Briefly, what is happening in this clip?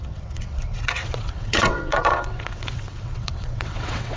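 Handling noises: scattered knocks and rustles as a wooden garden stake is pulled up beside a potted plant.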